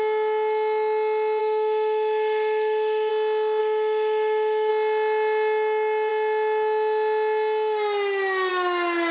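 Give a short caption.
E57 electromechanical siren on a tall mast sounding the German fire-alarm (Feueralarm) signal.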